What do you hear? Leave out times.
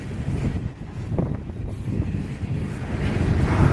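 Freight train of loaded-type coal gondola cars rolling past.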